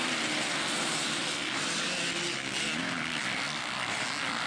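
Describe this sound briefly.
A pack of motocross bikes' engines running together, loud and dense, their pitch rising and falling as the riders rev and shift.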